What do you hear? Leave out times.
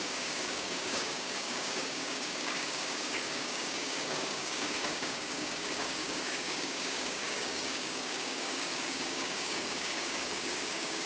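A 20 HP three-phase UPVC pipe grinder running, its rotor chopping PVC column pipe into granules.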